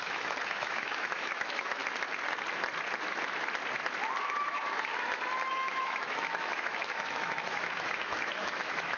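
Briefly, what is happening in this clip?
Audience applauding steadily.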